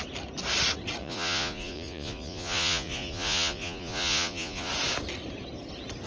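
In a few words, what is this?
knife scraping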